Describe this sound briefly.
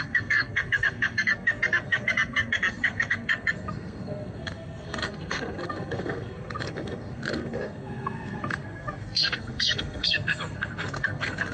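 Chukar partridge calling: scattered short chuck notes.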